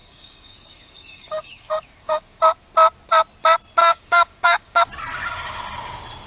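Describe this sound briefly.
Wild turkey: a run of about a dozen loud, evenly spaced yelps rising slightly in pitch.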